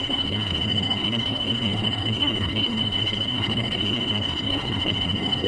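Valentine One radar detector sounding a continuous high-pitched Ka-band alert, unbroken and loud, as it locks onto a Maryland State Trooper's constant-on Ka-band radar close by. Low road and engine rumble from inside the moving car lies beneath it.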